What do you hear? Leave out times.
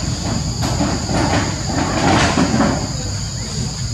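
Insects droning steadily at a high pitch as two even tones, over a faint low hum.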